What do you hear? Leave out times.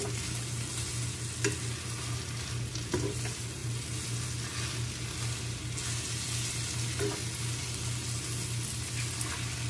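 Bitter gourd and beaten egg sizzling as they fry in a pan, while a metal spoon stirs and scrapes through them, tapping the pan now and then.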